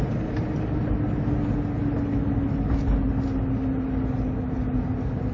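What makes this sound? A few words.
car engine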